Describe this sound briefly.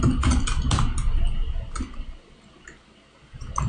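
Typing on a computer keyboard.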